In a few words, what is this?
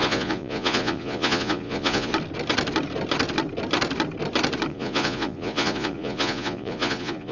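cutting machine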